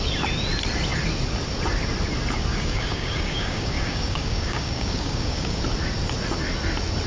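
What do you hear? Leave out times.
Hoof pick clicking and scraping against a Welsh pony foal's hind hooves as they are cleaned: a few scattered sharp clicks.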